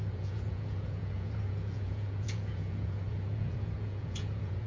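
A steady low machine hum, with two brief sharp clicks, one a little before the middle and one about two-thirds of the way in.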